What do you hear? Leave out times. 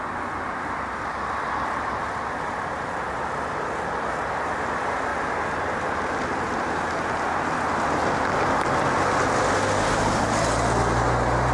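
Cars driving past and over a level crossing, tyre and engine noise swelling and fading as each one passes.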